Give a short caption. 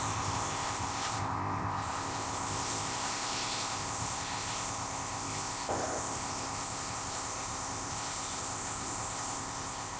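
Gravity-feed double-action airbrush spraying surfacer thinned with a little extra lacquer thinner: a steady hiss of air and paint.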